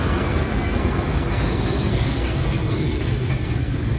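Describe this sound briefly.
Diesel locomotive hauling a goods train past at close range: a steady low engine drone over the noise of the wagons rolling on the rails.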